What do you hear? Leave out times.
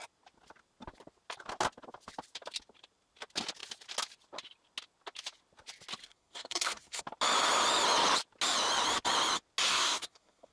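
Scattered knocks and scrapes of handling and moving about.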